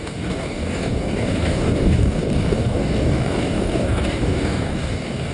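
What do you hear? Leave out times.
Rodel sled runners scraping over groomed snow, with wind buffeting the sled-mounted camera's microphone at speed.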